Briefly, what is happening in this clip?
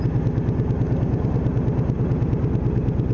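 Honda VTX 1300R's V-twin engine idling steadily, with a fast, even rhythmic pulse heard close up from the rider's seat.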